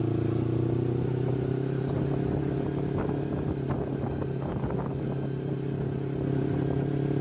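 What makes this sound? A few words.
motorcycle engine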